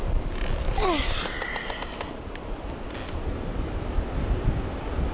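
Strong wind buffeting the microphone as a steady low rumble, with surf behind it. A few knocks in the first two seconds and a short falling cry about a second in.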